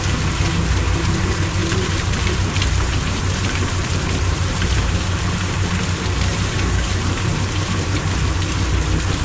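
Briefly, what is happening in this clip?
Steady rain: an even hiss of falling rain dotted with many small drop ticks, at a constant level.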